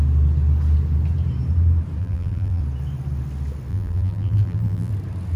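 Low, steady rumble of motor traffic on a city street, swelling and easing slightly.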